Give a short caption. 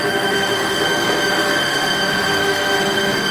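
Mazak CNC lathe's live-tool spindle driving an end mill through a slot in the face of a metal bar. It gives a steady high whine with overtones, over a lower hum that comes and goes as the cutter works.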